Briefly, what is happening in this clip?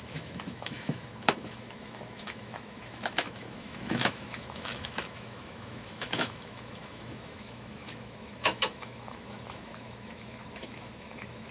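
Cat eating from a clear bowl: scattered sharp clicks and small knocks of chewing, licking and the bowl being nudged.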